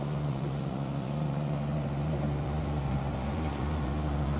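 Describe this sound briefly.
1994 Mack CH613 truck tractor's diesel engine running as the truck drives around a gravel yard, its note shifting with throttle.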